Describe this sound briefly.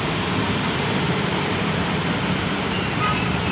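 Steady outdoor background rumble and hiss.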